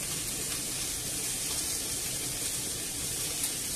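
Chicken pieces and red peppers frying in a pan, a steady sizzle.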